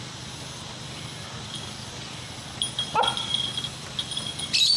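A dog gives one short rising yelp about halfway through, over outdoor background of high, pulsing insect-like chirping. About a second and a half later comes a brief high scratchy sound.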